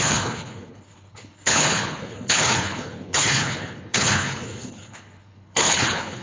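Seven hammer blows on a steel seat-base trim piece, struck through a wooden block to take a twist out of it. Each blow is a sharp bang that dies away over most of a second, with a longer pause before the last two.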